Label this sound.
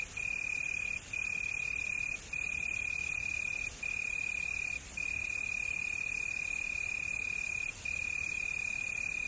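cricket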